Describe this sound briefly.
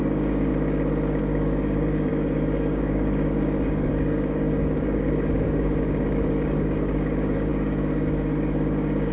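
Kubota B2601 compact tractor's three-cylinder diesel engine running steadily.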